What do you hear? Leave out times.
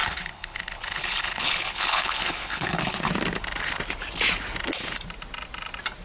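Rustling and handling noise with sharp knocks.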